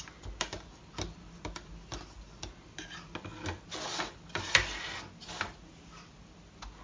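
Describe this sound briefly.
Metal fork clicking and scraping against a plastic bowl as beaten egg is stirred.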